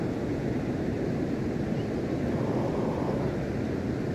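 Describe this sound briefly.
Fast river current rushing steadily, an even noise with no breaks.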